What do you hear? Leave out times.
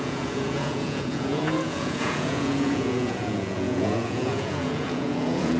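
Honda CBR600F4i's inline-four engine revving up and down over and over as the bike is worked through tight turns and short bursts of throttle.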